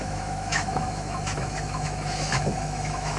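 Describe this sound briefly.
A person handling objects in a wooden room: a dozen or so irregular clicks and knocks over a steady background hum.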